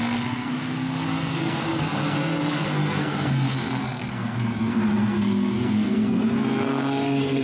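Mini trucks racing on a short oval track: several engines running at once, their pitch rising and falling as they circle. The engine note climbs, with a louder pass near the end.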